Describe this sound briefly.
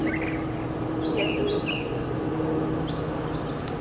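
Wild birds chirping and calling in short, scattered phrases, some sliding down in pitch, over a steady low background hum.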